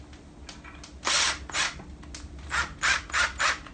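Parkside cordless drill run in short trigger bursts, twisting copper wires hooked between a bench vise and the drill: one longer burst, then about five quick ones.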